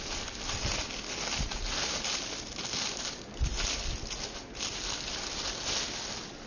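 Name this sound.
plastic packaging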